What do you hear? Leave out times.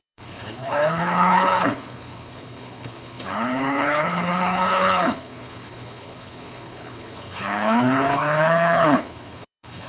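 Cow mooing.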